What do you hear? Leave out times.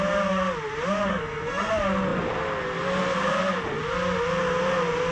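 FPV racing quadcopter's four Racerstar 2205 2300kv brushless motors spinning three-blade 5-inch props, a loud whine whose pitch rises and falls continuously with the throttle.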